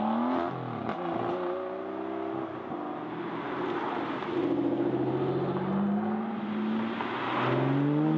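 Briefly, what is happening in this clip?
Aston Martin V12 Vantage S Roadster's V12 accelerating away, its revs climbing again and again through the gears.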